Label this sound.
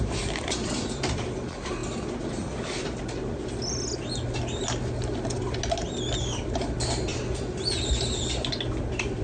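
marmoset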